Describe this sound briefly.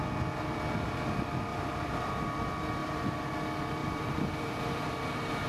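Pierce fire engine's diesel engine idling steadily.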